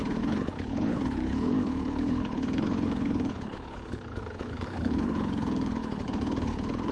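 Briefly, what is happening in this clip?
Dirt bike engine being ridden along a rough trail.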